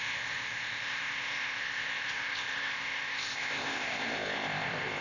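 Stand-on commercial lawn mower engine running steadily. About three and a half seconds in, its note dips and settles lower, and a louder rushing hiss comes up.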